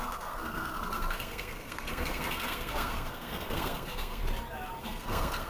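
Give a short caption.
An Irisbus Cristalis ETB18 electric trolleybus standing still, humming with several steady tones over a low rumble of street noise.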